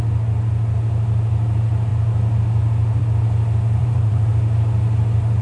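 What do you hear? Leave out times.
Ship's machinery running with a steady deep hum that stays at one pitch and level throughout, with a faint fast pulsing underneath.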